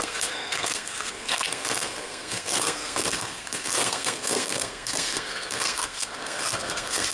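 A slurry-coated crucible being rolled around in a clear plastic tub of dry molochite powder: irregular gritty scrapes, crunches and rustles against the tub.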